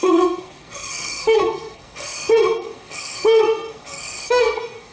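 A woman's voice singing short, detached 'hoh' notes on about the same pitch, roughly one a second, each struck with a sharp, breathy attack. This is a breath-support exercise, each note bounced out from the lower abdominal muscles.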